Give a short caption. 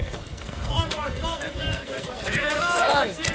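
Voices of players and spectators calling out at a soccer game.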